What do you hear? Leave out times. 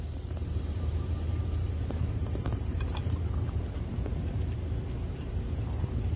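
Steady high-pitched chorus of insects, with a low hum underneath. A few faint clicks come from a raccoon eating cat food out of a steel bowl.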